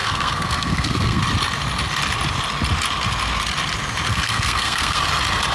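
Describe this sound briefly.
Battery-powered Plarail toy train (Seibu 9000 series) running on plastic track: a steady motor whir with quick clicking from the wheels and track joints, and low rumbles of wind now and then.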